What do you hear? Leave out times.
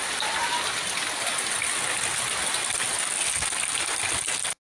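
Rain falling steadily, an even hiss with scattered drips and splashes.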